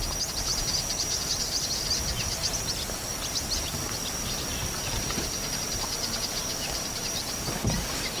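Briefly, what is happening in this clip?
Insects droning steadily at a high pitch.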